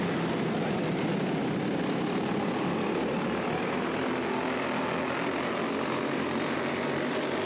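A pack of quarter midget race cars' small single-cylinder engines buzzing together at racing speed, a steady, loud, layered drone.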